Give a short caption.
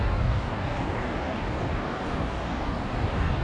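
Small waves breaking and washing up a shallow sandy beach in a steady, continuous wash of surf.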